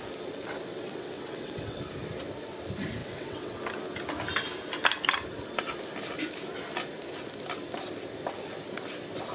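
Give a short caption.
Wooden spatula scraping and stirring dry whole spices in a nonstick frying pan, with scattered light clicks and rustling of the seeds over a steady hiss, as the spices are dry-roasted for masala.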